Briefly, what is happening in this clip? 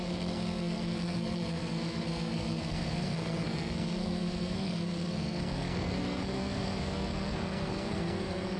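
Brushless motors and propellers of an FPV quadcopter in flight, heard close up from the camera on board: a steady whine whose pitch drifts up and down with the throttle, over a constant hiss.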